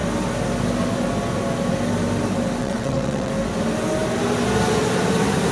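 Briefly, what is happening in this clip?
Spread-a-Bale Mini straw spreader with its twin vertical rotor spreading head running steadily on a tractor, shredding a bale and blowing the straw across a pen, with a whine that slowly wavers up and down in pitch over the engine and rushing straw.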